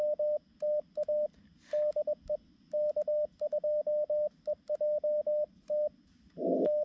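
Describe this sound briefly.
Morse code sidetone from a Xiegu G90 transceiver, sent by hand on a BaMaTech TP-III paddle key: a single steady tone switching on and off in dots and dashes.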